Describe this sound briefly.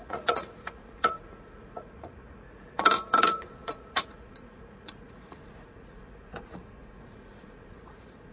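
Hand tools and metal parts clinking and knocking while the belt tensioner and fan drive of a DAF CF85 truck engine are worked on.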